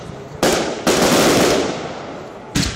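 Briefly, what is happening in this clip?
Aerial fireworks bursting one after another in a loud display.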